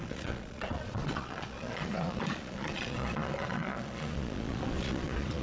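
Black earthenware pots (ttukbaegi) and dishes clattering as they are set down on the table, a scattered string of sharp clinks and knocks.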